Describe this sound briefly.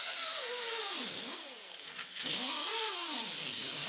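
Cordless drill boring through sheet metal.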